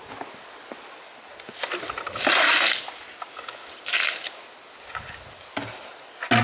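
Plastic containers being handled and set down: a few short rustling, scraping bursts, the loudest about two and a half seconds in, and a sharp knock near the end.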